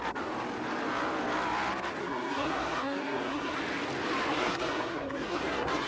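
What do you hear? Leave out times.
Winged sprint car engines running as the cars circle a dirt oval. The combined engine sound is steady and loud, swelling and easing a little as cars pass.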